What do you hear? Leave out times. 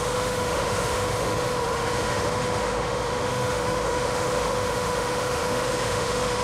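Hydroseeder's engine and pump running steadily while mulch slurry is sprayed from the hose, a constant droning hum.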